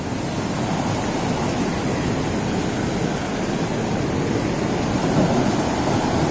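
Floodwater rushing steadily: a continuous even noise, heaviest in the low range.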